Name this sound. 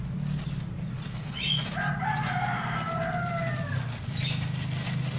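rooster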